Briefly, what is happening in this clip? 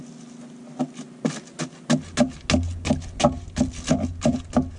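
Rotted, waterlogged plywood being pried and broken out of a boat's cabin floor with a hand tool.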